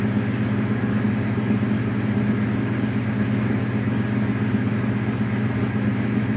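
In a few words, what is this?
hum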